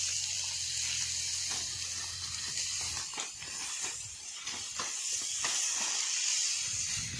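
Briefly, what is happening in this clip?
Sugarcane being cut by hand: dry cane leaves rustle and crackle, with repeated sharp chops of a hand blade striking the stalks.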